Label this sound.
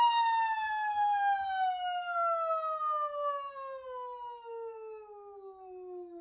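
singing voice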